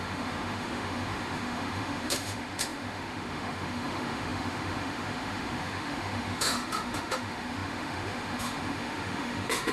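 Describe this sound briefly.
A metal spatula scrapes and clinks against a stainless steel wok as simmering pork and preserved vegetables are stirred, a few scattered clinks over a steady background noise.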